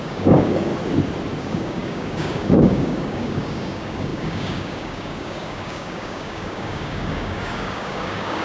Thunderstorm coming
Zoom H2n Spatial audio